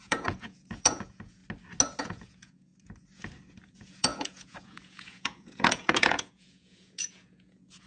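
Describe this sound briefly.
Metal hand tools clinking and clicking.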